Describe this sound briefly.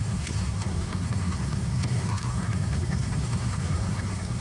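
A low, steady engine hum, like a motor idling.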